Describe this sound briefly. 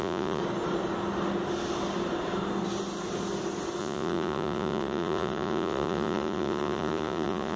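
CPTM suburban electric multiple-unit train slowing to a stop at the platform and standing there, with a steady electric hum from its equipment over a constant rumble.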